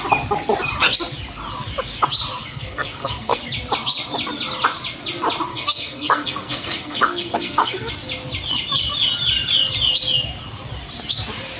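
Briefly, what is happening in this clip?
Chickens clucking quietly while feeding.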